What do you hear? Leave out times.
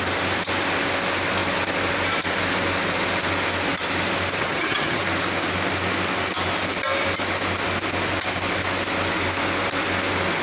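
Egg omelettes frying in oil on a flat steel griddle, a steady sizzle.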